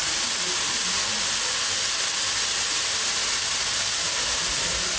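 Grated carrot, spring onion and celery frying in a little oil in a wok, giving a steady, even sizzle.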